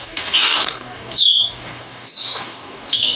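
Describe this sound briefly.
Arctic ground squirrel calling.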